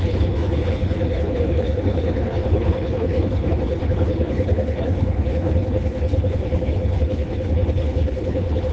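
Diesel-electric locomotive idling while stopped at a station platform: a steady low rumble with a constant hum above it.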